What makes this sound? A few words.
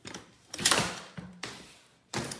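door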